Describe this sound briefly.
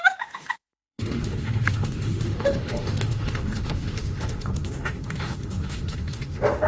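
Cat eating close to the microphone: a run of sharp chewing clicks over a steady low rumble.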